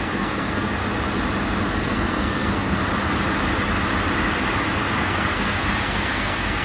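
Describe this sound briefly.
A ship's engines running steadily underway, a constant mechanical drone with a steady hum over a noisy wash.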